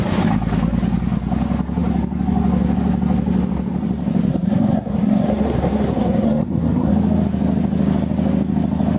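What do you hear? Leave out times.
Boat engine running steadily with a low, even drone.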